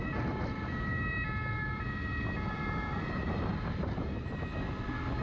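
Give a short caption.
Ambulance two-tone siren, its notes alternating back and forth.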